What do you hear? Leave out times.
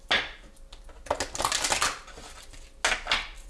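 A deck of The Good Tarot cards being shuffled by hand, the cards slapping and riffling against each other in short, irregular bursts of clicks.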